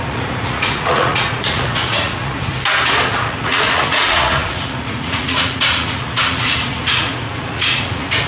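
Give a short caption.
Hand tools being picked up and handled, giving irregular short clatters and scrapes, over a steady low hum.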